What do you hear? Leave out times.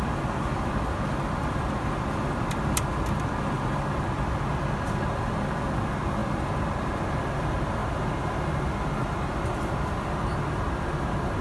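Boeing 777-300ER cabin noise at cruise altitude: a steady, unchanging rumble and hiss, heaviest in the low end, with a faint thin hum running through it.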